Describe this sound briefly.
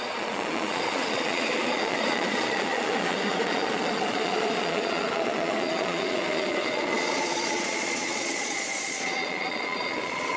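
Korail Line 1 electric multiple-unit commuter train running into the station alongside the platform. The whine of its electric motors falls in pitch as the train slows, over steady wheel and running noise.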